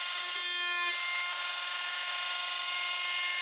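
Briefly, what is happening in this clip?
Oscillating multi-tool with a round saw blade running and cutting a lock mortise into a wooden door panel: a steady high buzzing whine that gets louder in spells as the blade is pressed into the cut.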